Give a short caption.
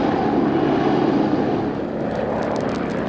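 Helicopter engine and rotor running steadily, a continuous drone with no letup.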